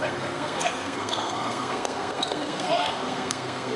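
Football being kicked and bouncing on a hard five-a-side court: several sharp knocks spread through the moment, over players' shouts and calls.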